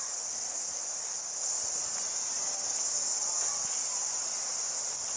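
Steady, high-pitched chorus of cicadas, holding level without a break.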